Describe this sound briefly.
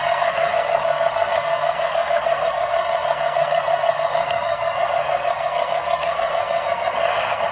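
Simulated truck diesel engine from a DasMikro sound unit, played through the RC tractor-trailer's small onboard speaker, running with a fast pulsing beat that rises and falls in level.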